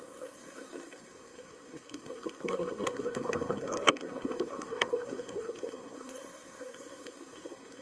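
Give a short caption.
Scuba diver breathing through a regulator, heard through an underwater camera housing: a short hiss on each inhale.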